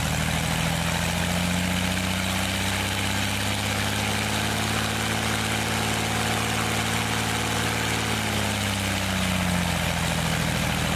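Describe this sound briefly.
UL Power UL520iS flat-six aircraft engine running steadily on the ground, turning its propeller.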